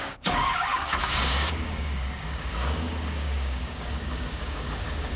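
AMC 401 V8 starting about half a second in, flaring briefly, then settling into a steady, loud idle. It is started to check whether the power steering pump's clattering is cured after its loose mounting stud was tightened.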